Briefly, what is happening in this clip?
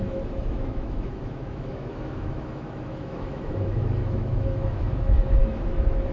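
Steady drone of a jet airliner, with a held mid-pitched tone over the noise.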